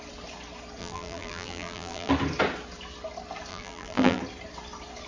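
Plates being set down on a dining table: a double clunk a little over two seconds in and a single clunk about two seconds later.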